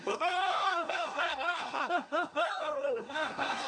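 Two men laughing loudly in quick ha-ha pulses, with a drawn-out laugh near the start and a long falling laugh about two and a half seconds in.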